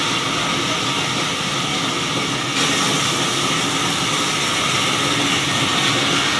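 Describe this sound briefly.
Belt-driven vertical band saw cutting a slab of jackfruit wood.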